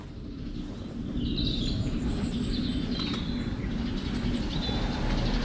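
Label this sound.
bird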